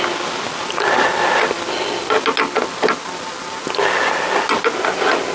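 Irregular metallic clicks and taps of hand tools, a spanner and then a hand-turned tool bar, loosening the brake-hose banjo bolt on a motorcycle's front brake master cylinder. A bee buzzes faintly at times.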